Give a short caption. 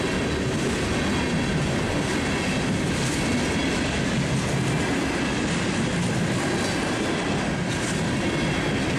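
Cars of a mixed freight train (covered hoppers, flatcars, boxcars) rolling steadily past, wheels clicking over the rail joints with a continuous rumble and a little wheel squeal.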